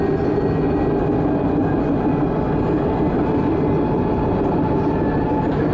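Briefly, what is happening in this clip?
Tram running along its track, heard from inside the driver's cab.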